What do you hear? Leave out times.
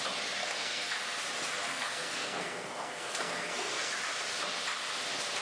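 A Makum four-lane shot glass filling and sealing machine running.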